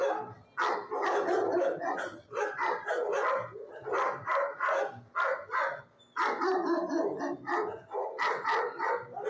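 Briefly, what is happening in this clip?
Shelter dogs barking almost without pause, many barks overlapping one another.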